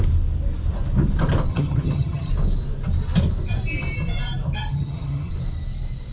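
Vintage electric tram running on its rails with a steady low rumble. Its wheels squeal with thin high tones for about a second and a half in the middle. A short burst of hiss comes near the end.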